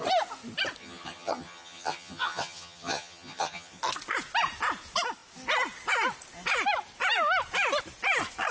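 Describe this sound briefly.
Several chimpanzees calling over food.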